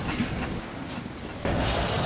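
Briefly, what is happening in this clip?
Footsteps on a hard floor, faint and fairly even, walking away.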